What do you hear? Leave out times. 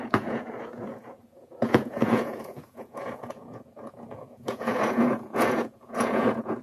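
A small flat-blade screwdriver scraping and clicking against the plastic shell of a VW-group folding car key remote in short, irregular bursts, as it is worked into the seam to pry the casing halves apart.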